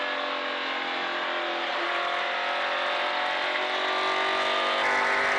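Stock car's V8 engine heard from inside the cockpit over road and wind noise. It holds a steady pitch through the turn, then slowly rises in pitch and gets a little louder as the car accelerates onto the straight.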